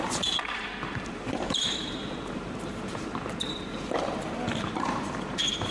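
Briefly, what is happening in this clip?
Tennis rally.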